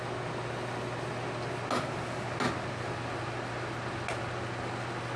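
Three sharp plastic clicks and knocks as a plastic hand mirror and makeup items are picked up and handled: two loud ones close together about one and a half seconds in, and a lighter one near the end. Under them runs the steady hum of a room fan on low.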